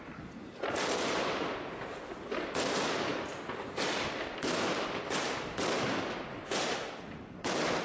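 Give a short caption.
Consumer aerial firework battery (cake) firing shot after shot, with shells bursting overhead.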